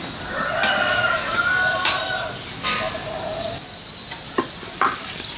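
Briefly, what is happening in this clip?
Chickens calling.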